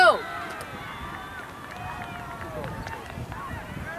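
A loud, high-pitched shout right at the start, then fainter shouts and calls from players and spectators across an outdoor soccer field.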